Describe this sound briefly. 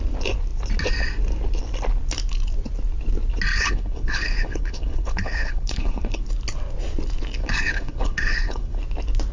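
Close-miked chewing of a mouthful of Samyang Carbo spicy instant noodles, with many wet mouth clicks and lip smacks at an uneven pace.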